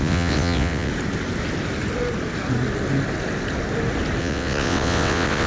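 Sea waves washing and breaking among rocks along the shore, a steady rushing surf noise.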